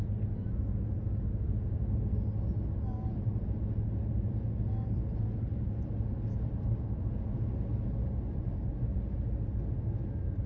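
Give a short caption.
Steady low road and engine rumble heard inside a car's cabin at highway speed. It grows louder and rougher.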